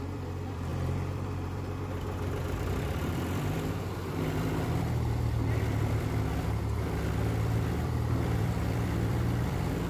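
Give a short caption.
Diesel tractor engines revving and labouring under load, the nearest a Mahindra 265 DI straining to tow a tractor stuck in mud.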